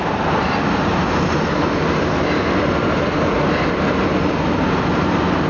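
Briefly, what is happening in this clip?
Caterpillar 330D L excavator's diesel engine running steadily under load with its hydraulics working while it moves a concrete jersey barrier.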